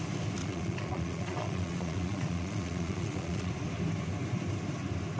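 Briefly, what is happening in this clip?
Food sizzling steadily as it is stir-fried in a nonstick wok on a gas stove, with a few light knocks of a wooden spatula against the pan.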